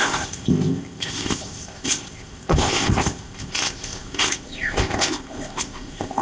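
Someone chewing food close to the microphone: irregular crunches and wet mouth clicks, the loudest snap about two seconds in.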